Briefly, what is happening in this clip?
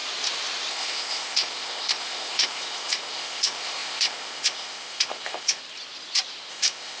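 Drips of bitumen dissolved in petrol falling from a freshly dipped fishing-net mesh back into the bucket.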